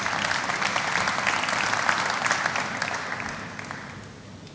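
Audience applauding, the clapping fading away over the last second or two.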